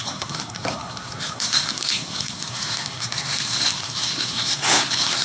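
Paper wrapping crinkling and rustling as gloved hands unwrap a small item, with a few sharp clicks, the sharpest about two seconds in.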